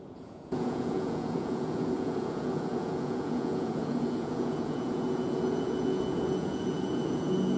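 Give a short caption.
South Western Railway electric multiple unit moving along the platform.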